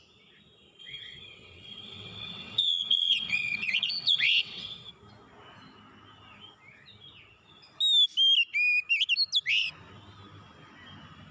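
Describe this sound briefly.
Oriental magpie-robin (kacer) singing loudly.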